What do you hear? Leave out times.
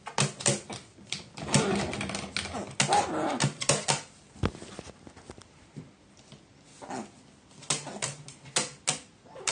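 A crow flapping its wings in quick rustling bursts and giving short, rough gurgling begging calls, in three spells.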